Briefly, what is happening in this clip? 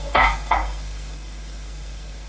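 Hands wrapping and bending bonsai wire on a small fig branch.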